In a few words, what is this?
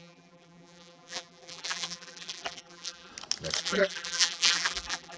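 card pack wrapper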